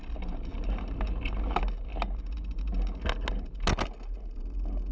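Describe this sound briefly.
A mountain bike being ridden, heard close up: a heavy wind rumble with frequent rattling knocks from the bike.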